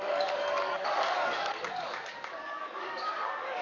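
Basketball bouncing on a hardwood gym floor during play, with repeated sharp impacts, amid voices and shouts from the crowd and players.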